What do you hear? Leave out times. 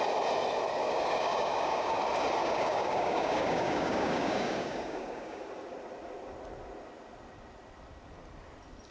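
LMS Royal Scot class 4-6-0 steam locomotive 46100 Royal Scot running through the station with its train.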